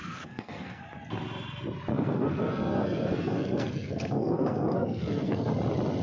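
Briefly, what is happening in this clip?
Loud rushing wind noise on the microphone of a camera being carried along a street, with a few short sharp cracks scattered through it.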